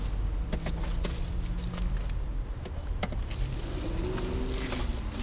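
Plastic trash bags rustling and a reacher-grabber tool clicking as a heavy bagged plastic item is dragged up out of a metal dumpster, over a steady low rumble.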